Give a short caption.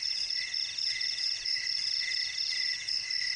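A night chorus of crickets and other insects, several trills and chirps layered over one another.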